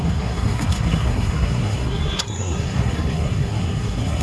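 Steady low rumble of street traffic, with a few faint sharp clicks.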